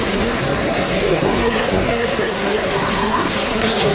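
Steady mechanical hum and hiss with faint, steady high whines, unchanging throughout.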